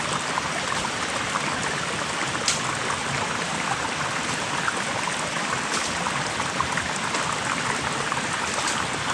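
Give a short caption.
Small rocky forest stream babbling steadily over stones.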